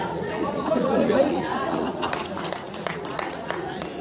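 Players' voices, several people talking and calling out over one another during a cricket game, with a few short sharp clicks in the second half.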